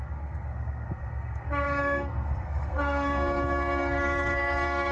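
Freight locomotive's air horn sounding a chord, a short blast about two seconds in, then a long blast of about two seconds, over the steady low rumble of the approaching train.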